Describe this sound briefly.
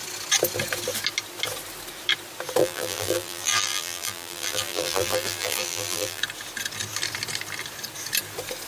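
Scattered knocks and clicks of walnut table parts and a framing square being shifted and set on a slab.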